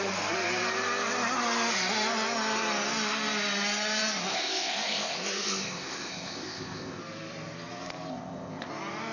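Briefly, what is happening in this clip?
Racing go-kart engines revving up and down again and again as the karts accelerate out of corners and ease off into them, with several pitches at once at times.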